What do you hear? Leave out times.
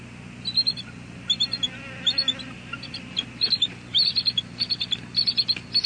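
Bald eagles calling as they mate on the nest: a long string of short, high, chittering notes in quick groups of two to four.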